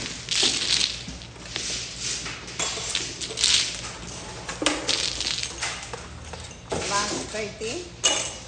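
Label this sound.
mahjong tiles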